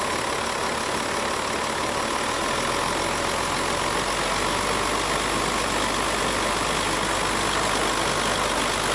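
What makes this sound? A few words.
tractor engine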